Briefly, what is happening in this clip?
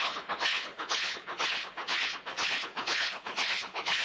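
Steam locomotive working hard.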